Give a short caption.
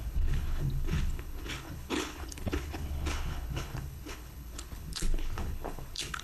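Close-miked chewing of crusty toasted garlic bread: a string of small crunches and mouth clicks.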